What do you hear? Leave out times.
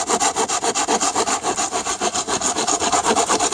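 Folding hand saw cutting through a split wooden stick in rapid back-and-forth strokes.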